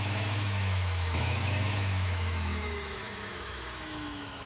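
Homemade table saw's electric drive motor running with the blade spinning free: a steady hum under a thin high whine. The sound stops abruptly near the end.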